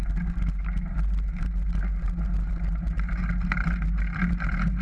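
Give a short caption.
Wind buffeting a bike-mounted action camera's microphone, with tyres rumbling over gravel on a fast descent of a dirt road.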